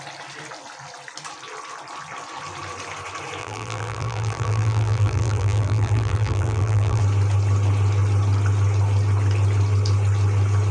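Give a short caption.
Chicken in thick masala gravy bubbling at a boil in a pan on a gas burner, with faint crackles.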